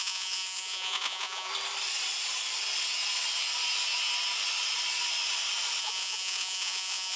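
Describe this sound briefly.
Angle grinder grinding into steel, a steady high whine with a harsh scraping edge.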